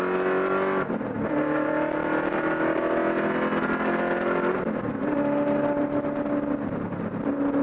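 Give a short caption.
Holden Commodore V8 race car engine heard from inside the cockpit at racing speed. It climbs in pitch under acceleration.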